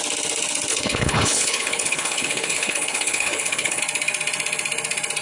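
Old home-movie film projector running, its film-advance mechanism giving a rapid, even mechanical clatter. A brief louder rustle or bump comes about a second in.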